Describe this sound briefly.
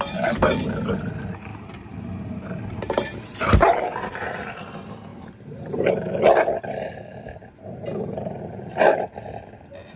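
Dog growling in long low rumbles, a warning over his food bowl, a sign of resource guarding, while a grabber tool presses at the bowl. Several sharp clanks from the stainless steel bowl break in.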